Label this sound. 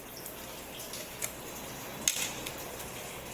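tableware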